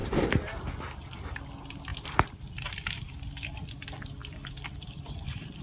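Water draining and dripping from a fishing boat, with scattered clicks and one sharp knock about two seconds in, over a low rumble of wind on the microphone.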